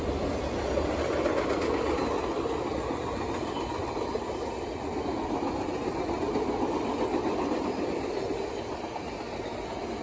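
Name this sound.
steam train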